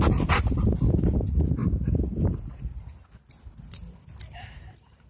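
Dogs growling and scuffling as they wrestle close by, loud for the first half and then dropping away as they move off.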